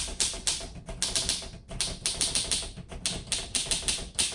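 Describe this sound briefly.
1942 Royal Companion manual typewriter being typed on.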